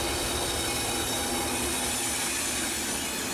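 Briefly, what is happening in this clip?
Diesel freight train approaching and passing at a grade crossing, led by a Union Pacific SD70M and a BNSF ES44C4: a steady, loud rumble of engines and wheels on rail. The horn sounds.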